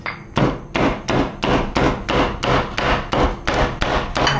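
Meat cleaver chopping cooked meat on a round wooden chopping board, in a steady run of about a dozen even strokes, roughly three a second.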